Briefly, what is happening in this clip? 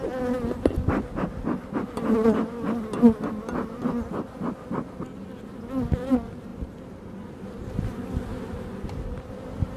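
Honey bees buzzing loudly around an open hive, single bees flying close past with their buzz swooping up and down in pitch, among a few light clicks and knocks. The colony is disturbed and defensive: really not happy.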